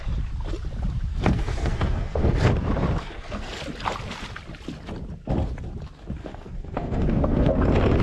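Wind buffeting the microphone over paddle strokes splashing as a kayak is paddled. About halfway through this gives way to the kayak being landed: the hull scrapes on shoreline gravel as it is pulled up, with footsteps crunching on the stones.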